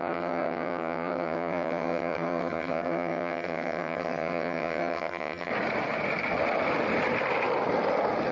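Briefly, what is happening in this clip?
Skateboard wheels rolling on asphalt.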